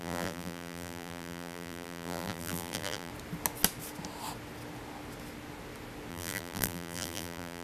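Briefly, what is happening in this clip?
Pencil drawing lines along a wooden ruler on paper, with the ruler being set down, slid and picked up.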